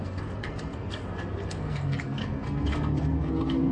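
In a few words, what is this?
hand tools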